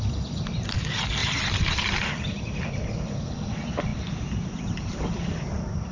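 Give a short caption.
Outdoor background noise with a low, steady rumble.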